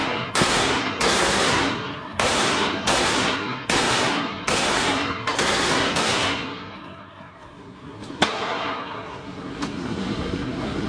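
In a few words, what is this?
rifle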